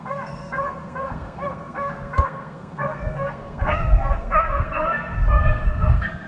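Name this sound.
beagle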